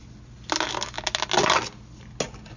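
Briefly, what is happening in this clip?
Fingers squeezing and poking homemade glue slime.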